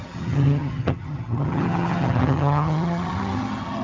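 A car engine revs briefly, then accelerates away with its pitch climbing steadily. There is a sharp click about a second in.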